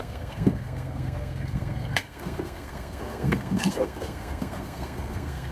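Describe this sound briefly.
A few scattered knocks and clinks of a utensil against cookware over a steady low hum.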